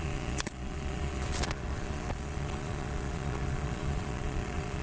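A steady low machine hum and rumble with a few faint clicks.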